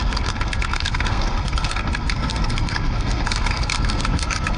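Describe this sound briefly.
Motorcycle riding in heavy rain: wind buffeting a bike-mounted microphone, rain striking it, and engine and wet-road tyre noise beneath.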